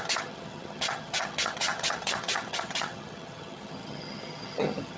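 Gerard Cosmetics Slay All Day setting spray misted onto the face in rapid pump spritzes, about four a second, stopping about three seconds in. Near the end there is a single loud knock.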